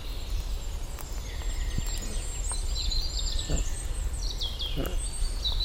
forest after thunderstorm
recorded june 1, 2008 - project: "hasenbrot - a private sound diary"